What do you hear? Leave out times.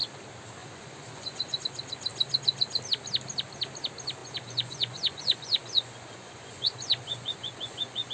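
White-headed munia singing.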